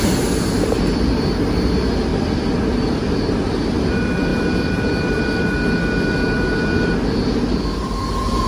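Sydney Trains double-deck electric passenger train moving slowly past the platform, a steady low running rumble. A thin high whine rises over it for about three seconds midway.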